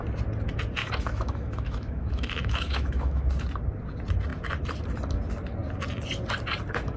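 Pages of a glossy album photobook turned by hand: light, scattered paper rustles and flicks.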